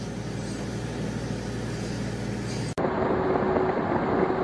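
A steady low hum that cuts off abruptly about three seconds in, followed by the road noise of a car driving through a tunnel, heard from a dashcam, with a steady tone running through it.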